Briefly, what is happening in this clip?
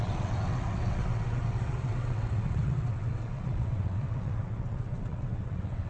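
Semi truck's diesel engine running during a slow U-turn.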